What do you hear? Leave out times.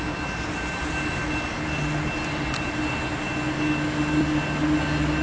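Freight train led by two GE diesel-electric locomotives (ET44AC and ES44AC) approaching.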